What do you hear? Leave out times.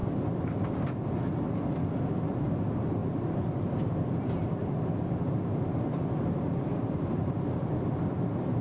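Steady in-flight cabin noise inside a Boeing 777-300ER airliner: an even, low rushing of airflow and engines, with a few faint ticks.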